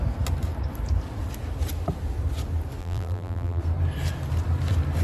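A few faint clicks and scrapes as a pry bar levers at dry-rotted wooden door molding, over a low steady rumble.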